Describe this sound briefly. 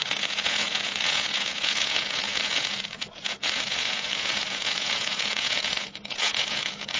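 MIG welder with .030 solid wire and shielding gas laying a weld bead.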